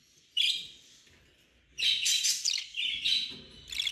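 Budgerigars chirping: one short high chirp about half a second in, then a quick run of chirps and chatter from about two seconds on.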